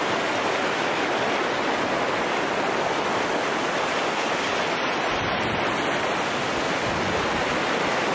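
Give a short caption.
Fast mountain stream rushing over rocks: a loud, steady rush of water.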